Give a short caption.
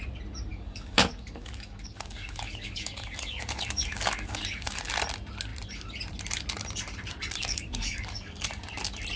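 Foil and plastic lollipop wrappers crinkling and crackling as they are peeled open by hand.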